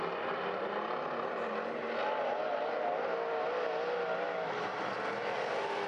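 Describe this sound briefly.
A pack of dirt-track modified race cars at full race speed, several engines revving together and wavering up and down in pitch as they lap the oval. The sound swells as the cars come through the near turn, eases.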